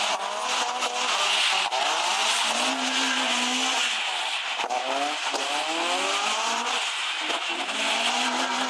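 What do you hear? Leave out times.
Toyota twin-cam Corolla four-cylinder engines revving hard while the cars drift in circles. The engine pitch climbs again and again and is held high for stretches, over continuous tyre squeal and screech.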